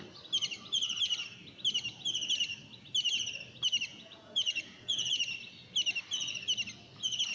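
A bird chirping over and over, short high chirps at about two to three a second.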